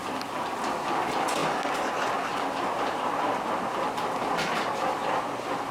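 Plastic wheels of a baby walker rolling across a wooden parquet floor: a steady rolling rattle with a couple of sharp knocks.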